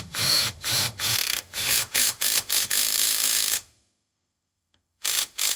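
Dayplus 21 V cordless 1/2-inch impact wrench hammering loudly on a car lug nut in a string of short trigger bursts over about four seconds, then two brief bursts after a pause. This is typical of the nut not breaking loose.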